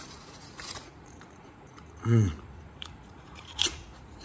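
Crisp packet rustling as a hand reaches in, then crunching and chewing of crinkle-cut potato crisps, with a short hum from the eater about two seconds in.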